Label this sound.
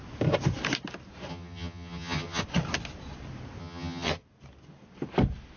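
car interior trim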